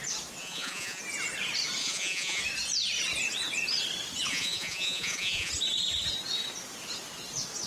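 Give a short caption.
Many birds calling and singing at once, a dense mix of short whistled and sliding notes, with a few louder sharp notes standing out.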